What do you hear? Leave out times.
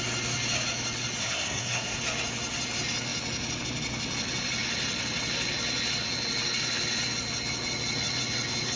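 Bandsaw running steadily with a constant hum and high whine as its blade cuts a thick glued-up wooden blank along a curved outline.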